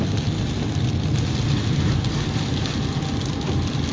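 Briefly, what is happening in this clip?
Steady rumble of a car driving on wet roads, heard from inside the cabin: engine and tyre noise with a light hiss of rain and spray.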